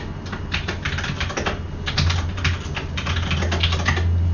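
Quick, irregular clicking in clusters, like typing on a keyboard, over a steady low hum.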